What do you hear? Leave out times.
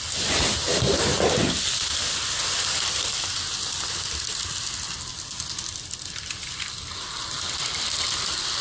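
Model electric train running along sectional track: a faint, steady high hiss of wheels and motor peppered with small clicks.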